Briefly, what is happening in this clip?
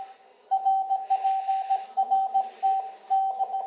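Morse code heard from an amateur radio transceiver: one steady mid-pitched tone keyed on and off in quick dots and dashes, with short gaps between groups.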